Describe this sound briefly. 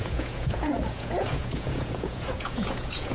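Three-week-old Standard Schnauzer puppies nursing at their mother, with the mother licking them: scattered soft clicks and smacks of suckling and licking, with a few brief faint squeaks.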